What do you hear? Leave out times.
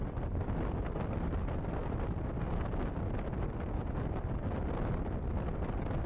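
Steady wind buffeting the microphone at the window of a moving bus, over the low noise of the bus's engine and tyres on the road.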